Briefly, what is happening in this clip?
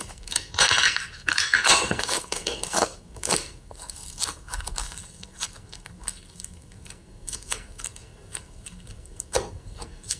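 Small plastic tubs of soft modelling clay being opened and the clay pulled out by hand: clicks of lids and crackly, peeling and tearing sounds.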